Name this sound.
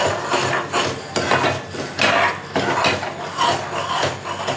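spoon stirring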